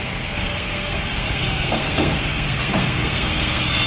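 A few knocks of a kitchen knife on a wooden chopping board as an onion is cut, the loudest about three seconds in, over a steady low background rumble.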